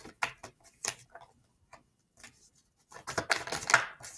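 Tarot cards being shuffled and drawn from the deck: a run of light clicks and taps, then a denser flurry of card noise from about two and a half seconds in.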